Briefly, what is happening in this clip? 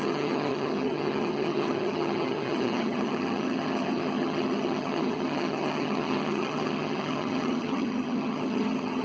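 CAF NS-07 rubber-tyred metro train running through a tunnel, heard from inside the carriage: a steady electric motor whine over loud rolling noise.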